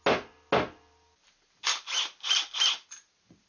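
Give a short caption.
Hammer tapping nails into wooden trim.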